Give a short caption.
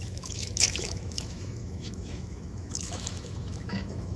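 Water sloshing and splashing against an inflatable boat on a river.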